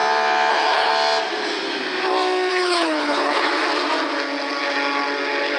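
Race car engine running at high, steady revs. About a second and a half in the sound changes abruptly, then the engine note falls over about a second as the car slows, and settles at a lower steady pitch.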